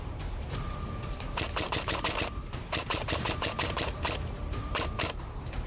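M4-style airsoft electric rifle firing in several quick full-auto bursts, about nine shots a second, the longest lasting just over a second.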